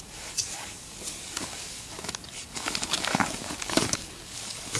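Rustling of a backpack and its contents being rummaged through, with a few light knocks and clicks, mostly in the second half.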